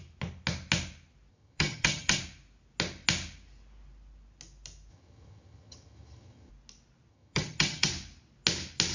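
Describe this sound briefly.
Hammer tapping small nails into a thin plywood frame: quick runs of light, sharp strikes, several per nail.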